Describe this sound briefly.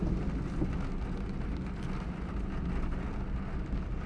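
Car driving in heavy rain: a steady hiss of rain and tyres on the wet road over a low engine rumble, with scattered sharp raindrop ticks.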